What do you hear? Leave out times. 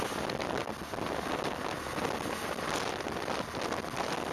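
Wind rushing and buffeting on the microphone of a camera mounted on a moving motorcycle, with many short gusts, over the noise of the motorcycle and the traffic it passes.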